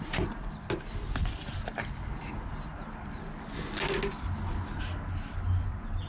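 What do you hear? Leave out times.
Unpacking of a Fiskars X5 camping axe, with its card sleeve and plastic handle handled as the axe is slid out: scattered clicks and knocks.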